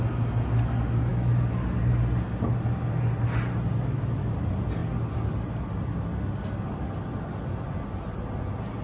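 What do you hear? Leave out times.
Street traffic: motor vehicle engines running and passing close by.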